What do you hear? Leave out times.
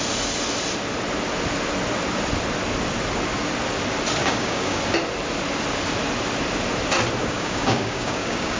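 Automatic PET cylinder lid gluing machine running: a steady mechanical noise with scattered sharp clicks and knocks.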